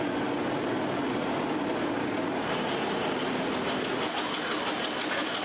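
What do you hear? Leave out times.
Steady mechanical din of a food-factory conveyor line with a stainless mesh belt.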